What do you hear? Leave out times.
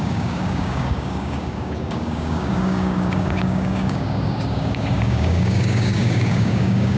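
Road traffic.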